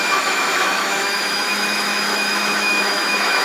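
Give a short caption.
Prestige Iris 750-watt mixer grinder running steadily with its juicer jar fitted, blending apple pieces into juice.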